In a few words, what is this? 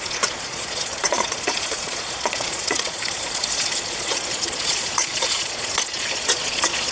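frying meat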